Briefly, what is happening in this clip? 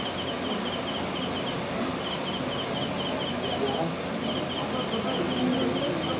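Steady background murmur of people's voices.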